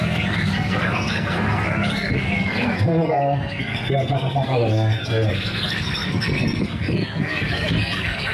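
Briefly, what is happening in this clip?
White-rumped shamas (murai batu) singing in a contest, a dense run of fast, varied whistled phrases and chatter that overlaps throughout, over the voices of a crowd.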